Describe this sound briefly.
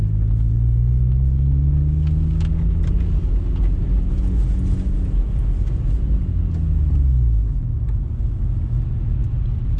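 2012–2015 Honda Civic Si's 2.4-litre four-cylinder breathing through a K-Tuned 3-inch cat-back exhaust, heard from inside the cabin.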